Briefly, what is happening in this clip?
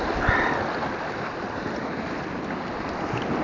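Sea waves washing and foaming over low rocks: a steady rush of surf.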